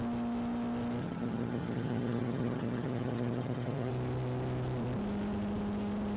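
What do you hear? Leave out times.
Motorcycle streamliner's engine at full throttle, heard from inside the cockpit, loud and steady as it accelerates past 200 mph.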